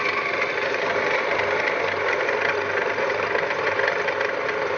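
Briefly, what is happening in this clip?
Machinery of a mobile column potato steamer running.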